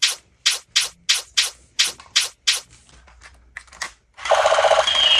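Eight sharp snaps in quick succession, then a few faint clicks. About four and a half seconds in, a battery-powered toy gun starts firing with a loud, steady electric buzzing rattle and a high whine.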